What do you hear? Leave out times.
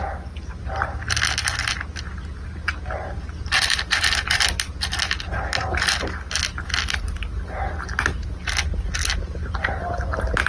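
A cat eating from a bowl: faint, quick clusters of chewing and crunching clicks, with short pauses between mouthfuls.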